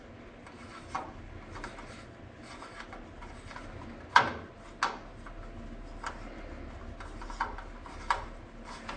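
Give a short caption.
Screwdriver turning a stainless steel machine screw into a chrome headlight trim bezel: soft scraping and rubbing of metal on metal, broken by irregular sharp clicks as the blade slips and reseats in the screw head.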